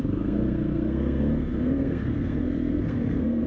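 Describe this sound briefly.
KTM 350 EXC-F's single-cylinder four-stroke engine pulling on an off-road ride, revving up and dropping back again and again as the throttle opens and closes, with scattered short knocks from the bike over rough ground.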